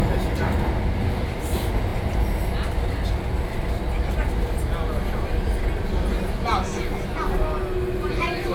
Huangpu District, Shanghai - Line 10 (Shanghai Metro)
from East Nanjing Road Station to Laoxime Station, Binaural recording, Zoom H6+ Soundman OKM II